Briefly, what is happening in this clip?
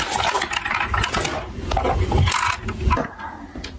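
Cardboard packaging and plastic toy cars being handled: rapid, irregular rustling, scraping and clicking.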